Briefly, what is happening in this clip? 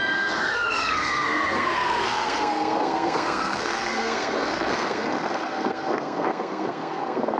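Fire engine running with its siren on: a wail that rises quickly and winds down slowly, over and over, broken by several blasts of the air horn.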